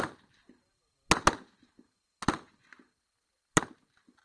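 High-power rifle shots on a match firing line: five sharp reports at irregular intervals, two of them only a fraction of a second apart.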